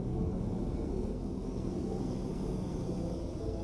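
Bass boat running at speed on its outboard motor: a steady engine drone with a low hum, under wind rushing over the microphone.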